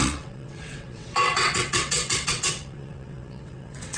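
A single knock, then a quick, even run of about nine sharp metallic clinks, loudest at first: a utensil tapping against a stainless steel mixing bowl as eggs go into the batter.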